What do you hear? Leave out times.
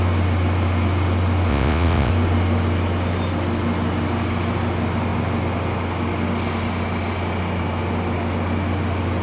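VIA Rail passenger train of stainless-steel Budd cars rolling slowly past, with a steady low hum and now and then a sharp click.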